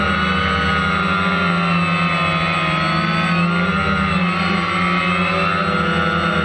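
DJI Phantom quadcopter's motors and propellers whirring as it hovers, heard close up from the GoPro mounted on the drone itself; a steady, loud whine whose pitch wavers slightly as the motors adjust to hold position.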